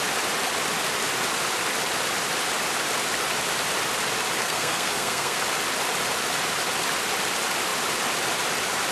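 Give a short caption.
Small mountain-stream waterfall, water falling in two strands over rocks and splashing into a shallow pool: a steady, even rushing that does not change.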